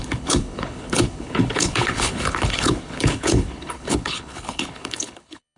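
Hands squeezing and pulling thick slime in a plastic basin: irregular sharp crackles and pops of trapped air, stopping shortly before the end.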